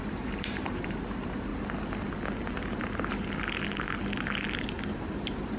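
Hot water poured from a kettle into a glass mug over a tea bag, splashing and gurgling most strongly from about two and a half to five seconds in. A single sharp click about a second in, over a steady low hum.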